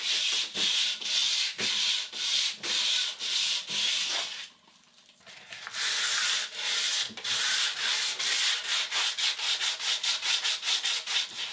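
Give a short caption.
A wooden axe handle being worked down by hand.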